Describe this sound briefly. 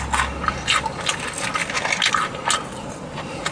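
Close-up biting and chewing of crispy battered fried fish and chips.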